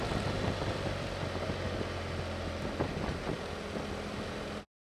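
BMW F800GS parallel-twin engine running steadily while the motorcycle is ridden, with wind and road noise over it. Starts and cuts off suddenly.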